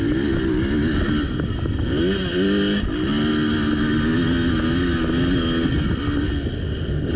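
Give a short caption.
Beta 450 four-stroke single-cylinder dirt bike engine running under throttle, its pitch rising and falling with the rider's throttle.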